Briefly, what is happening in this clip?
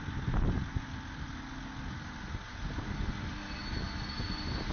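ČD class 362 electric locomotive and its passenger coaches pulling away and rolling past, with a steady rumble of wheels.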